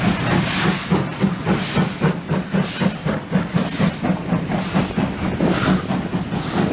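Oil-fired ČSD class 555.3 steam locomotive working a train past, its exhaust chuffing with a hiss about once a second. The passenger coaches behind it rattle and click over the rails as they roll by.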